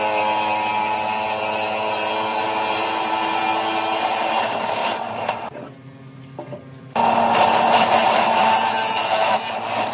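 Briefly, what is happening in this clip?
Electric drill with a Forstner bit boring into a thick wooden disc, in several runs with short pauses between them.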